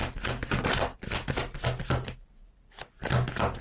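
Deck of tarot cards being shuffled by hand, overhand style, with quick soft card slaps about four to five a second. The shuffling stops for under a second a little past halfway, then resumes.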